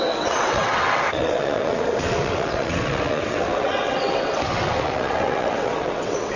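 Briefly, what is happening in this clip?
Basketball bouncing on a hardwood gym floor amid indistinct voices, echoing in a large hall.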